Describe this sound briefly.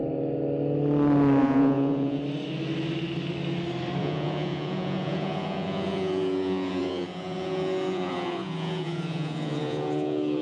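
Historic Formula Vee and Formula B single-seater race cars passing at racing speed.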